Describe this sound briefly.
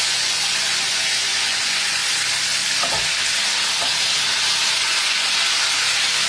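Stuffed meat roast sizzling steadily as it browns in a pan on a gas hob.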